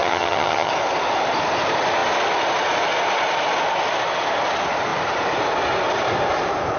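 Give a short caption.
Freight train of tank wagons rolling past behind a Newag Dragon 2 electric locomotive: a loud, steady noise of steel wheels running on the rails that carries on for the whole time the wagons go by.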